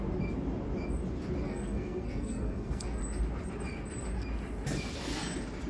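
Historic electric tram running on rails with a steady low rumble, and a faint high tone repeating about twice a second. A short burst of hiss comes about four and a half seconds in.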